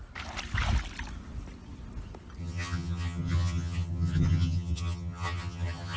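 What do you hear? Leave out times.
Shallow floodwater sloshing and splashing as a person wades and jabs a multi-pronged fish spear (teta) into it. The splashes come in several separate bursts.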